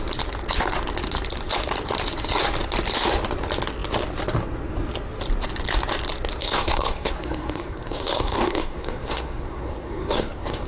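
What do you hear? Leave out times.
Foil trading-card pack wrappers being torn open and crinkled by hand: irregular crackling and tearing that comes and goes in bursts.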